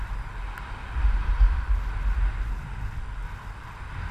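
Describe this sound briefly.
Wind buffeting a body-worn action camera's microphone during a fast downhill run, with a steady scraping hiss of edges sliding over packed snow.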